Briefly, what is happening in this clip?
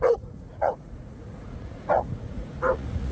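A dog barking excitedly in play: about fifteen short, sharp barks at an uneven pace.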